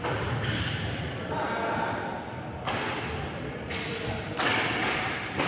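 Inline hockey play in an arena: a string of sudden knocks and thuds, sticks and puck against the boards, roughly one a second, with a steady noisy wash between them and players' voices.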